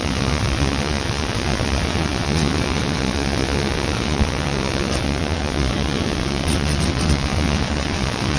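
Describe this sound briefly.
Steady rush of a waterfall, an even roar of falling water with no pauses.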